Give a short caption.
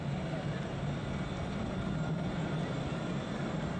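Electric low-floor tram passing close by on street track: a steady low running noise of wheels and motors, with a faint steady high whine, amid city traffic.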